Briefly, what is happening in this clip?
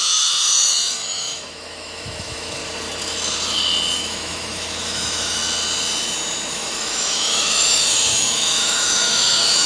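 Reel grinder's abrasive wheel relief-grinding the steel blades of a lawn-mower reel at a 30° relief angle, a loud, steady grinding hiss that eases and swells as the wheel works along the blades.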